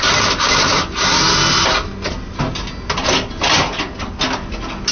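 Cordless drill-driver running in two short bursts in the first two seconds, backing out the last screw that holds a kitchen range hood to the wall. After that come a few light knocks and clicks.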